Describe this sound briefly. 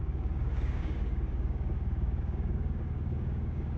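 Car engine and road noise heard from inside the cabin while driving, a steady low hum throughout.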